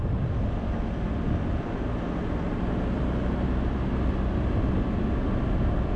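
Steady low rumble of a car on the move: tyre and road noise with engine drone.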